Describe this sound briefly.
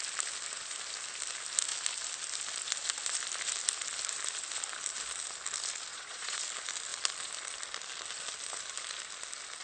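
Sliced onions sizzling as they fry in a carbon steel pan over a campfire, with scattered pops.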